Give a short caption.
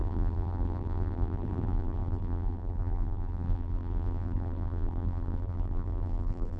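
Motorcycle engine running steadily as the bike rides along, with a continuous low rumble of engine and road noise.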